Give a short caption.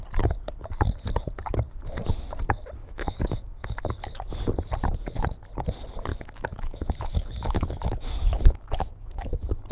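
A dog eating wet food from a bowl: continuous wet smacking and chewing with grunts, many irregular small clicks and squelches.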